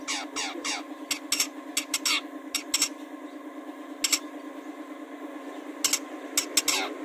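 Long-tailed shrike (cendet) calling: rapid, sharp chattering notes mixed with quick downward-sliding whistles, in clusters, with a lull in the middle and a single note during it.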